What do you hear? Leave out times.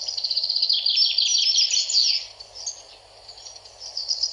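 Small songbirds singing.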